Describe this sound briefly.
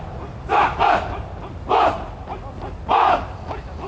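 A jogging formation of commando troops shouting chants in unison.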